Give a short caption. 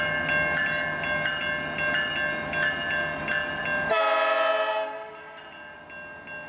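Grade-crossing warning bell ringing steadily in quick, even strokes as a train led by Alaska Railroad EMD GP40-2 diesel locomotives passes the crossing.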